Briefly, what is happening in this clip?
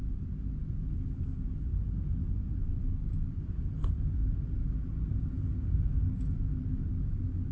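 Car driving along at low speed, heard from inside the cabin: a steady low rumble of engine and road noise with a few faint clicks.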